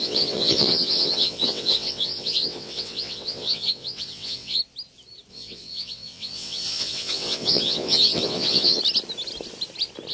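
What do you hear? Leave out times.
A crowd of young chicks peeping continuously, a dense high-pitched cheeping.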